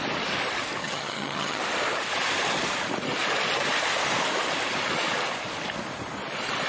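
A rushing noise like surf or wind, swelling and easing several times, with a short click about five and a half seconds in.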